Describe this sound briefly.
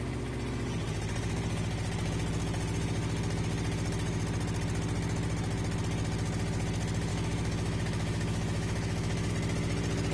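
SPT299 spider crane's engine running steadily while lifting a glass panel on its vacuum lifter.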